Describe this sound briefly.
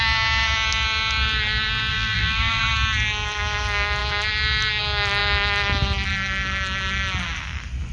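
Buzz of a 1/2A glow engine on a free-flight model plane running on at full power overhead.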